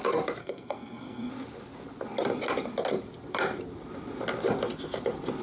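Small hard plastic clicks and knocks as a 9-volt battery is fitted to its snap connector and pressed into the battery compartment of a handheld moisture meter, in several short clusters.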